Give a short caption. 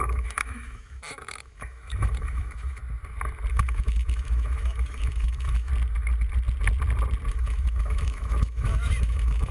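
Mountain bike riding on a gravel track: wind buffeting the bike-mounted camera's microphone in a heavy low rumble, with tyres crunching and the bike rattling over the stones.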